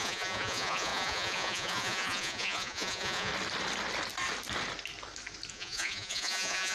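Potato chips deep-frying in vegetable oil in a pan: a steady crackling sizzle with many small pops, and one sharp knock a little over four seconds in. Near the end the sizzle grows louder as more raw chips go into the hot oil.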